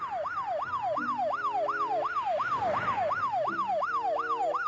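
Ambulance siren in fast yelp mode, its pitch sweeping up and down about three times a second. A lower steady tone sounds twice underneath.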